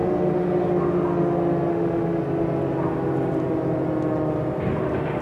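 Steady, many-toned droning alarm sound of a mock emergency alert signal, growing slightly harsher about four and a half seconds in.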